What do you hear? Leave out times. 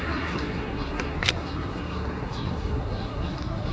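Roadside outdoor ambience: wind rumbling on the microphone, with many short high chirps and ticks scattered throughout.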